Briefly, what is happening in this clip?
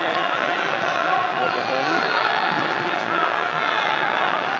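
Many voices of coaches and spectators talking and shouting over one another around the wrestling mats, steady throughout, with a thin high tone drifting through at times.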